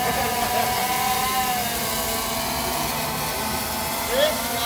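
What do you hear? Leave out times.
Quadcopter drone hovering: its electric motors and propellers make a steady high whine of several tones whose pitch wavers slightly as it holds position.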